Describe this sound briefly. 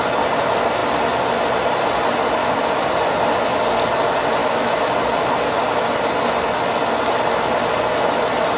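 Milling machine running steadily as a helical end mill slowly feeds down into a steel pad, cutting a pocket with a continuous grinding chatter of chips, over a steady hiss from the coolant mist spray.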